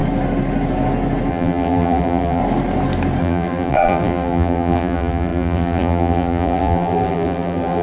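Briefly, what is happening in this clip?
Gloved hand squishing and mixing flour with coconut milk in a plastic bowl, a steady wet rustle.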